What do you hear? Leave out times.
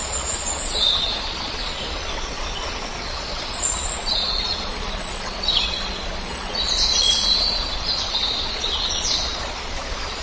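Birds chirping: short, high calls repeated on and off throughout, over a steady background hiss.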